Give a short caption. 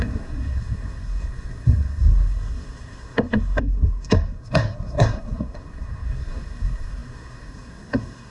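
Mallet blows on a setting tool, driving new detent caps into their bores on the top of a BMW ZF five-speed transmission case.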